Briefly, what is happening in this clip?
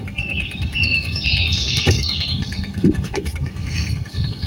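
Birds chirping and calling over a steady low rumble, with a few sharp pops from a small twig fire crackling.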